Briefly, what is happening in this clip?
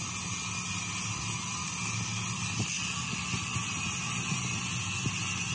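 Stick (arc) welding on a steel truck chassis frame: the welding arc crackles and sizzles steadily.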